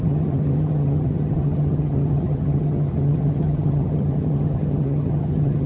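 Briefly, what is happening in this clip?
Steady low cabin roar inside an Airbus A319-112 on approach, heard from a seat over the wing: the CFM56 turbofan engines and the airflow over the wing with its flaps extended, even in level throughout.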